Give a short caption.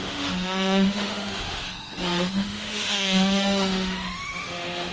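OMPHobby M1 small electric RC helicopter flying: a buzzing whine from its motor and rotors, its pitch dipping and recovering again and again as it manoeuvres. Its higher overtones sweep up and down as it passes.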